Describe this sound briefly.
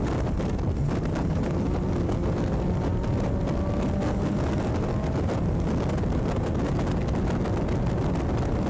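Onboard sound of a VITA-01 race car's Toyota 1.5-litre four-cylinder engine at speed, accelerating along a straight to about 195 km/h, largely buried under heavy wind rush on the microphone.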